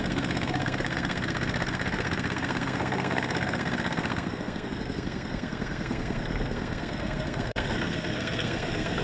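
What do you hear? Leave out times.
Kubota RT120 power tiller's single-cylinder diesel engine running with a rapid chugging beat as the tiller hauls a trailer of rice sacks bogged in deep mud.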